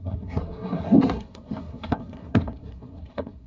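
Hands working plastic trim and wiring in a car's wheel well: a run of irregular clicks and knocks with rustling.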